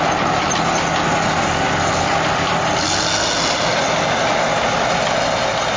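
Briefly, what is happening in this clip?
John Deere 9560 WTS combine harvester running, a steady engine drone with machinery hum.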